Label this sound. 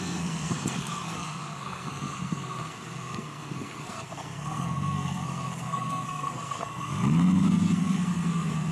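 buggy engine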